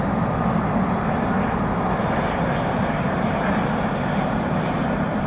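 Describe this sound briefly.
Jet engines of a Boeing 757-200 airliner, a steady drone as the plane passes at low altitude.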